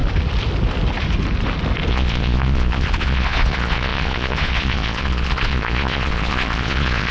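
Mountain bike riding down a loose gravel trail, heard from a helmet camera: wind buffeting the microphone in a low rumble, over a steady crackle of tyres on stones and clicks of the bike rattling.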